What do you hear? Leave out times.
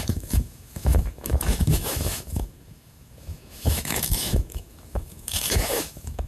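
Irregular rustling, scraping and crinkling handling noises close to the microphone, coming in short bursts with quiet gaps between them.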